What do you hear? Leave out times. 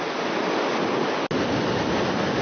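Storm wind rushing through trees in strong gusts, buffeting the microphone.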